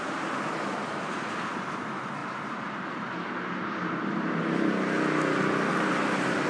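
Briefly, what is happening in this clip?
Multi-lane highway traffic.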